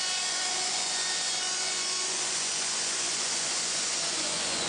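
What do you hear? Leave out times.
Festool OF2200 plunge router cutting a wide groove in wood, its high whine shifting as the load changes, over the steady rush of a dust collector and extraction vacuum.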